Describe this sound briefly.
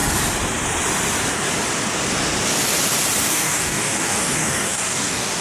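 Heavy storm surf breaking on a rocky shore.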